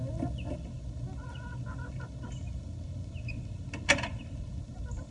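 Backyard hens clucking in short calls, with a single sharp click about three and a half seconds in from the wooden door of the run being handled.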